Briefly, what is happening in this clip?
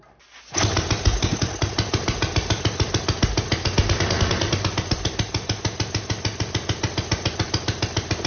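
Homemade 3D-printed single-cylinder four-stroke engine being pull-started by a cord on its hub: a couple of short pulls.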